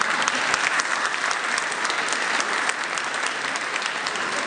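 Audience applauding, a steady dense patter of many clapping hands.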